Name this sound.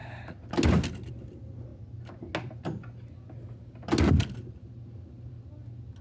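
VHS cassette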